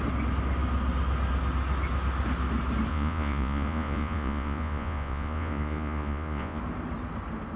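Class 73 electro-diesel locomotive running slowly past with its rail head treatment train of water-tank wagons: a steady low engine hum and rumble. It cuts off suddenly near the end.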